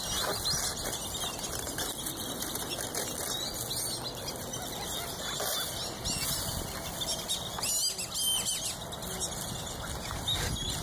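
Close rustling and flapping, with a few short, high, squeaky bird calls a little past the middle, from a flock of American white ibises crowding in on foot.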